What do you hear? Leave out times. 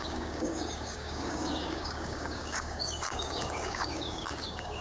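Outdoor background with small birds chirping and a steady low hum.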